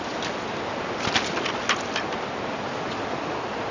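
Steady rushing of a river's flowing water, with a few faint clicks and knocks in the first half.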